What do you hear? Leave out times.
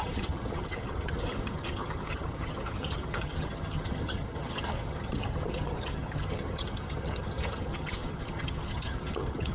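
Several people chewing and eating chicken biryani by hand close to a table microphone, with many short clicks and taps from fingers and plates scattered throughout and a steady low hum underneath.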